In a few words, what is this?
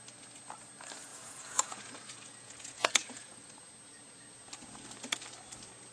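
clicks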